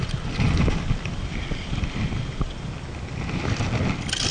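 Wind buffeting the microphone over choppy, lapping water, with a couple of light knocks.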